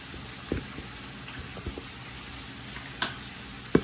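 Steady hiss with a few faint clicks and a sharper click near the end.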